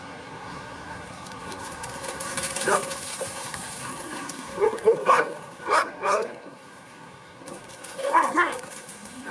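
Dogs barking in short runs: a single bark about two and a half seconds in, a quick string of barks around six to seven seconds, and another string about eight seconds in, over a steady background hiss.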